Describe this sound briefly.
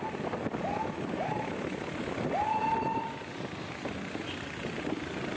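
Motorcycles riding in convoy, with a steady rush of engine and wind noise. Over it, a police siren gives short blips that sweep up and hold.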